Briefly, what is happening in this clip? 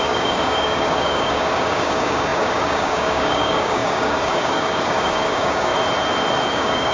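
Steady in-flight cockpit noise of a KC-135 Stratotanker: an even rush of air with a few steady whining tones over it.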